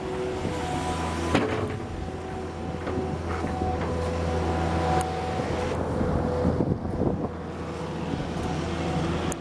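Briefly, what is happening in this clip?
Skid steer loader engine running under load with its hydraulics working.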